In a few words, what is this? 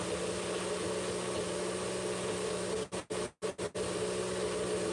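blender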